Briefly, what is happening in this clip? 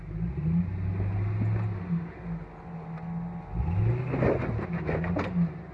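Jeep Grand Cherokee WJ engine working a steep rock crawl on 42-inch tires.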